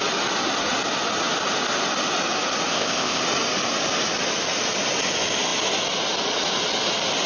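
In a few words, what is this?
model jet turbine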